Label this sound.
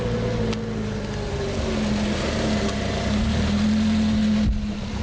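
truck engine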